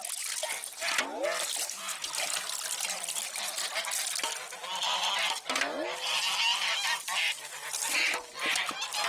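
A flock of domestic geese honking and cackling, many calls overlapping, with several sharp knocks among them.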